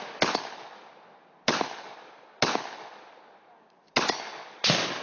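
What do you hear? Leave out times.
Handgun shots fired in a steady string at steel plate targets.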